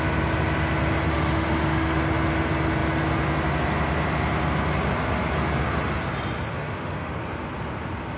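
A fire engine's pump engine runs steadily, driving a high-pressure hose jet. Its hum eases a little about five and a half seconds in, as the jet shortens.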